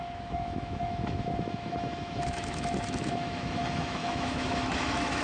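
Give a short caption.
A two-car KiHa 58/KiHa 28 diesel railcar set with DMH17 diesel engines passing.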